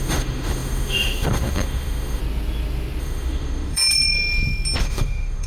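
A small metal bell struck once, ringing with clear high tones that fade over about a second, with a fainter ring just after. A few light knocks come before it, over a low background rumble.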